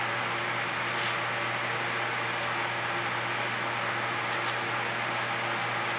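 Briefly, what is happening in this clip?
Steady background noise: an even hiss over a low steady hum, with a few faint ticks.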